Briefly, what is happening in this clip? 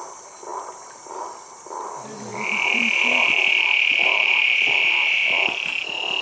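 Toad calling.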